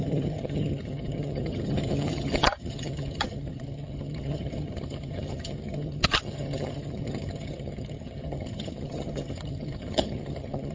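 Mountain bike rolling fast down a dirt and gravel trail: steady low rumble of tyres and wind on the helmet camera, with a few sharp clacks as the bike jolts over bumps and stones, the loudest about two and a half seconds in.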